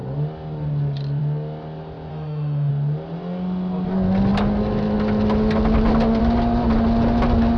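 Peugeot 106 rally car's engine heard from inside the cabin, revs held up and wavering at the start line, then launching about three seconds in and climbing steadily, with gravel and stones clattering against the underbody. The revs drop for a gear change at the very end.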